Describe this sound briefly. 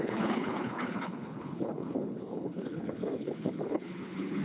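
Off-road 4x4 engine working under load.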